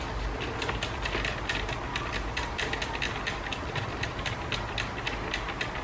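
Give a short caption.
Small screwdriver turning screws into a ThinkPad T430's chassis.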